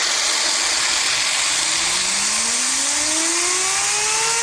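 Pressurised steam hissing loudly through a homemade Tesla disk turbine as the steam valve is opened. About two seconds in, a whine rises steadily in pitch as the turbine's disks and the Bosch car alternator they drive spin up, levelling off near the end.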